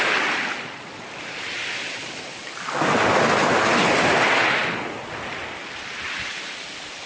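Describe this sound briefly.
Small sea waves breaking on a pebble beach.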